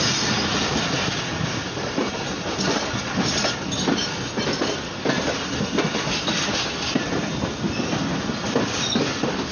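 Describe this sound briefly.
Pakistan Railways passenger coaches rolling past at close range, their wheels clattering over the rail joints in a steady stream of clacks.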